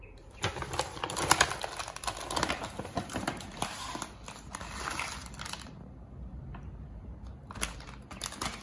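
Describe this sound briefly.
Plastic ramen packets crinkling and rustling in the hands.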